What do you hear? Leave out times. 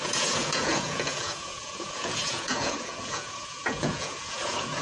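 Metal ladle stirring black chickpeas and potatoes through a sizzling masala in a metal pot, the curry frying steadily, with several sharp clinks of the ladle against the pot.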